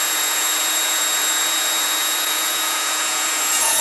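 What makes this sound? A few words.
table saw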